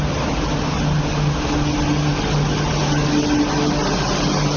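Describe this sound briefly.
MTR Q-train, an electric metro train built by CRRC Qingdao Sifang, pulling into the platform and braking to a stop. Its rolling noise runs throughout, with a steady low hum that drops in and out.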